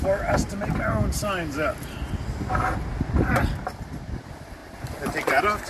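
Indistinct voice sounds in short broken bursts over a steady low background rumble.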